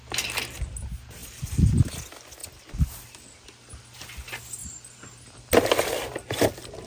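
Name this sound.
plant pots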